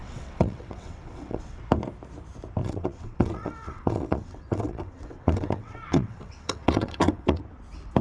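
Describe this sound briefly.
Irregular knocks, taps and clatter of hardware and fittings being handled while a fishing accessory is mounted on an aluminium boat.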